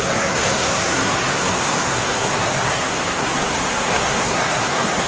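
Water pouring over a small concrete weir in an irrigation channel: a steady, even rushing.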